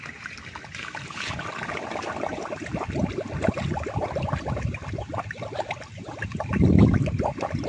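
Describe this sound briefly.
Hands sloshing and splashing in shallow, muddy water among water hyacinth stems: a quick, irregular run of small splashes and rustles.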